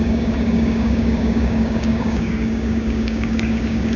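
Steady low mechanical hum with a constant droning tone and a rumble beneath it, with a few faint light clicks in the second half.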